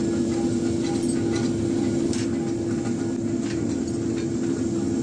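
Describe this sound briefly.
Forge-shop machinery running with a steady loud hum, with a few short metal clinks from tongs handling the hot steel.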